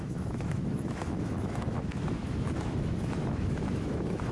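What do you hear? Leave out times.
Hoofbeats of a horse galloping across grass on a cross-country course, heard from the rider's helmet, in a quick steady rhythm over a rumble of wind on the microphone.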